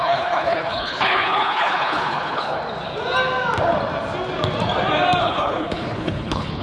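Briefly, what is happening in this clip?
Live basketball game sound: a ball bouncing on a hardwood court amid players' and spectators' indistinct voices.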